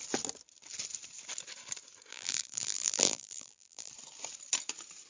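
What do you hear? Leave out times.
Plastic packaging crinkling and rustling as a small packet is handled and pulled open by hand. The rustles are irregular.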